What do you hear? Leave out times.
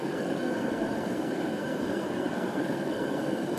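Hand pies deep-frying in hot oil.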